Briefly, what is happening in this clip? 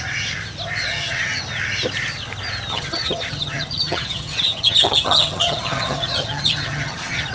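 A flock of chickens calling: a dense stream of short, high-pitched calls.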